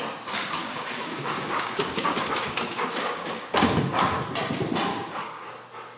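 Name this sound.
dog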